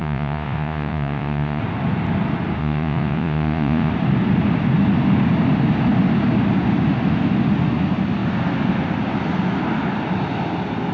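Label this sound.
jet airliner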